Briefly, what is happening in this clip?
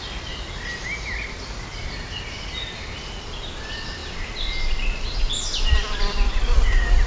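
Outdoor woodland ambience.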